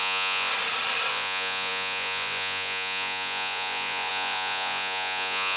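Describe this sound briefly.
Reciprocating saw cutting through the car's exhaust pipe to remove the mid muffler: a loud, steady buzz of the blade on metal.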